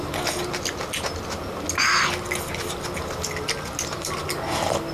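Close-up eating sounds: sipping spicy noodle soup from a wooden spoon and chewing, with small wet mouth clicks and one short slurp about two seconds in.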